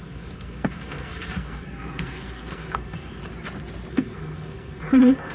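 Crickets chirping in a faint evening chorus, a steady pulsing trill. A few soft knocks are scattered through it, and a short, loud pitched call cuts in once about four and a half seconds in.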